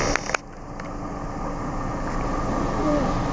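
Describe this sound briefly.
Steady low rumble of a vehicle driving slowly, heard from inside its cabin.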